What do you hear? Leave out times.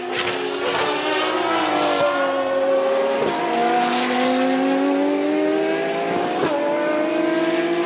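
Ferrari XX-programme V12 track cars (FXX, 599XX) running hard. The engine pitch climbs and snaps down at each gear change, again and again, as the cars accelerate through the gears.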